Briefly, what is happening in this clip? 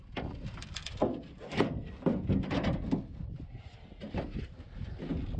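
Long metal bars being handled inside an aluminum boat, clanking, knocking and scraping against the hull and each other in an irregular run of sharp knocks.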